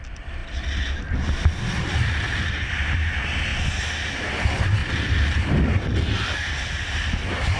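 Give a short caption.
Wind rushing over a helmet-mounted camera's microphone during a wingsuit flight, a steady hiss with a low buffeting rumble.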